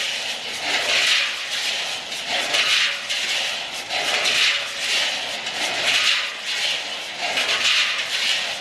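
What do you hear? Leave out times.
Raw peanuts tumbling and rattling against the inside of a rotating stainless-steel spiral mixing drum: a continuous scraping rush that swells and eases in a rough rhythm as the drum turns.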